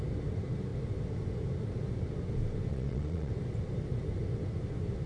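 GoldStar window air conditioner running with a steady low hum and a faint thin high tone above it.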